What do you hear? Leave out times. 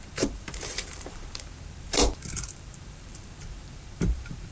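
Hands squeezing and kneading thick slime with eyeshadow mixed in, giving a dense run of sharp crackles and pops.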